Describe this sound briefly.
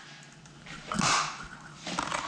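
Eggs being cracked open over a glass mixing bowl: a series of sharp taps and shell cracks.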